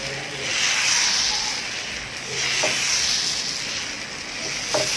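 Maida dosa batter sizzling faintly on a hot non-stick pan as a steel ladle spreads it in circles; the hiss swells and fades about every two seconds, with a couple of light ticks.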